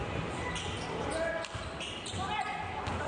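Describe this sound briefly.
A basketball game in a large indoor hall: the ball bouncing on the court in repeated knocks, over players' indistinct shouts and chatter echoing around the hall.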